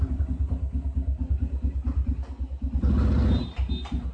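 150 cc motorcycle engine idling with a fast, even pulse, briefly revved up about three seconds in before dropping back to idle.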